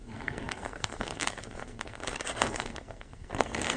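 Clear plastic bag of DMC embroidery floss skeins crinkling faintly and irregularly as it is handled.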